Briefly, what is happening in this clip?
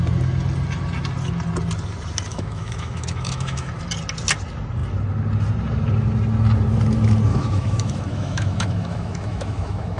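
Hand tools and metal parts clinking and rattling in a car's engine bay.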